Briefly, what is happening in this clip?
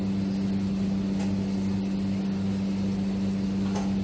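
Steady low electrical hum with a stack of overtones, unchanging throughout, like a running kitchen appliance or fan motor. A few faint light clicks sit over it.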